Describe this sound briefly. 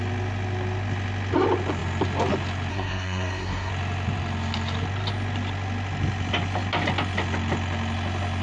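Doosan compact excavator's diesel engine running steadily while the bucket digs.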